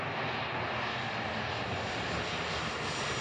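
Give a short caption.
Airplane engines loud as the aircraft flies low overhead.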